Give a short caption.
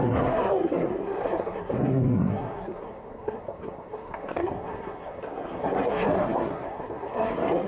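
Hippos calling in low, irregular bursts amid sloshing, gurgling water.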